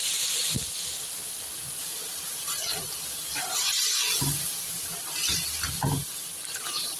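Thick curry gravy sizzling in a karahi while a metal spoon stirs it through. There are wet scraping sounds, loudest about four seconds in, and a few light knocks of the spoon against the pan.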